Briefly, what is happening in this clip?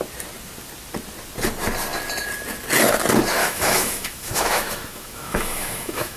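Scissors cutting open a small cardboard box, with snips, scraping and tearing of cardboard. Scattered sharp clicks come through.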